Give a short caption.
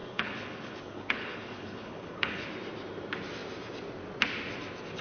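Chalk tapping dots onto a chalkboard.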